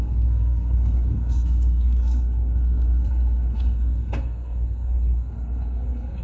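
A steady low machinery rumble runs throughout. Over it come a few light knocks and one sharper metallic click about four seconds in, as the metal plates of an air compressor valve are handled and lifted apart.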